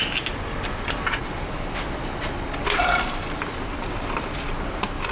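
Scattered light clicks and taps of kitchen handling, with a longer rustling clatter about two and a half seconds in. Diced onion is being pushed off a metal tray and dropping into an enamelled cast-iron pot, with no loud sizzle.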